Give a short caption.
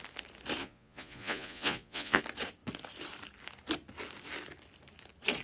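Hands squeezing, folding and stretching glossy slime studded with small beads: irregular sticky crackling with sharp pops as pockets of air burst.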